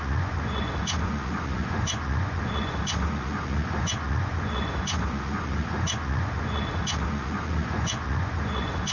Hi Friends!
This is a sound of a wall clock ticking in my house which was recorded on zoom recorder.
Hope you can use it.
Thank you
Rohan.
Ambience, Clock, wall-clock, Ticking, Indoors, Room